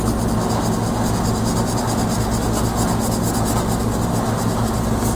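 Oil-based colored pencil scratching faintly on coloring-book paper in rapid back-and-forth shading strokes, stopping about four and a half seconds in, over a low steady hum.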